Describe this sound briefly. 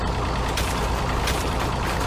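Tractor engine idling steadily.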